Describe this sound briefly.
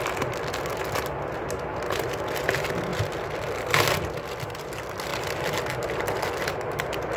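Clear plastic packaging bag crinkling and crackling in the hands as a plush diary is taken out of it.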